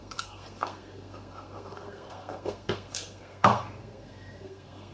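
Small clicks and knocks of spice jars and lids being handled on a kitchen counter, with one sharper knock a little past three and a half seconds in.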